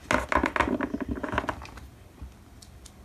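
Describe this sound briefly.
Handling noise from plastic Littlest Pet Shop toy figures being picked up and moved on a tabletop.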